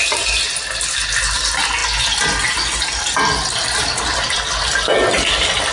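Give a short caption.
Pre-blanched batonnet potatoes frying in a pot of oil: a steady bubbling sizzle, with a few clinks of metal tongs against a steel bowl and pot.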